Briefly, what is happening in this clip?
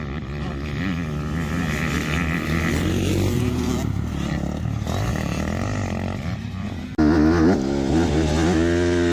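Dirt bike engine running loudly.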